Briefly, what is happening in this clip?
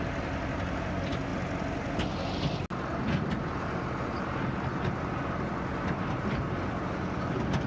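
Farm tractor's diesel engine running steadily while driving over a rough dirt track, with irregular knocks and rattles.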